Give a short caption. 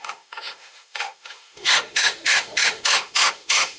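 Hand tool working wood: irregular scrapes and knocks.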